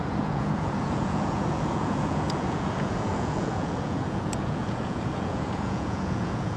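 Steady hum of car engines and road traffic.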